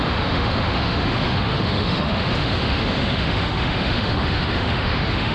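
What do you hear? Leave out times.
Loud, steady rush of wind buffeting the microphone on a motorcycle riding at speed.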